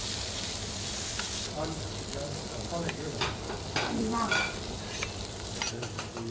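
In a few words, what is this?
griddle frying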